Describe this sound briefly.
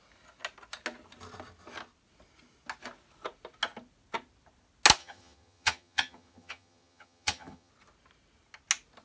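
Irregular clicks, taps and rattles of hard plastic and fittings as a hand tool and fingers work at the wiring and parts inside the opened housing of a Hoover Turbo Power upright vacuum, with a few sharper knocks spread through.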